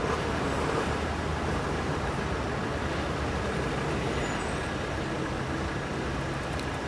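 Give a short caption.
Steady road traffic noise from engines and tyres of passing vehicles, swelling a few times as vehicles go by.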